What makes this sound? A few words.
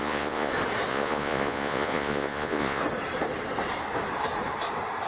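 subway train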